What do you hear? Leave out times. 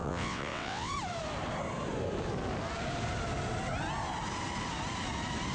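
FPV freestyle quadcopter's motors and propellers whining, the pitch changing with the throttle.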